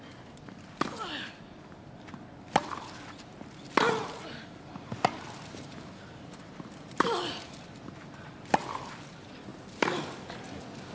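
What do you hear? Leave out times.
Tennis rally on a grass court.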